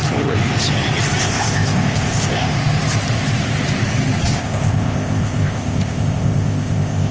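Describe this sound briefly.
Steady low running of parked fire trucks' engines, with indistinct voices in the background.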